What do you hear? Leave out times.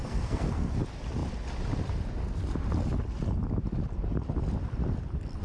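Wind buffeting the action-camera microphone over shallow surf washing along the beach.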